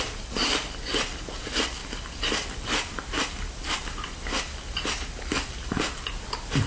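A mouthful of crisp apple slice being chewed with the mouth closed: faint, regular crunches, about two or three a second.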